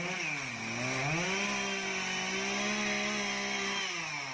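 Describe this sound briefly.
Chainsaw running at high revs while cutting into a coconut palm trunk.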